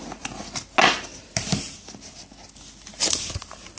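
Pokémon trading cards and a foil booster pack being handled: a few short rustles and taps, the loudest about a second in.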